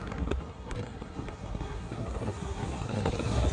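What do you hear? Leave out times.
Heavy wind rush buffeting the microphone from a moving car, with engine and road noise underneath.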